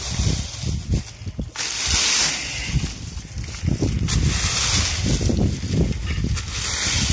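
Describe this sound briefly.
A metal rake scraping and dragging through dry leaves and brush in repeated strokes, with the leaves rustling and crunching.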